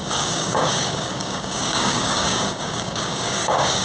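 Hands squeezing and kneading soft dough and loose flour in a metal mixing bowl: a faint soft rustling, with two light knocks, one just under a second in and one near the end.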